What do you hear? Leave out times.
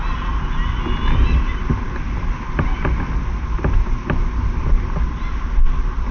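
Motorcycle riding noise: a steady low rumble of wind and road on the microphone, with scattered sharp knocks or clicks.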